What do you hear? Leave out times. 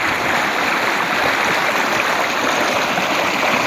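Flash floodwater from a heavy rainstorm rushing and churning in a fast torrent past the bank: a steady, loud rush of water.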